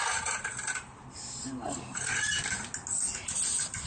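Light clinks and rattles, with a few sharp clicks scattered through.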